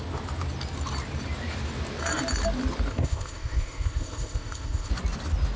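Brisk rubbing of a microfiber rag over a brass chandelier part, with rapid, uneven dull thumps from the handling that grow busier about halfway through, and one sharp click about three seconds in.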